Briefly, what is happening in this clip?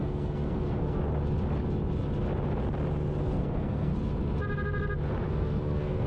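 Wind rushing over the microphone of a moving motorcycle, with the engine's steady low drone underneath.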